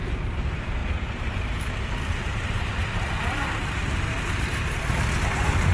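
WWII Willys MB and Ford GPW jeeps, with their four-cylinder flathead engines, running at low speed in a slow column. The sound grows louder for a moment about four and a half seconds in.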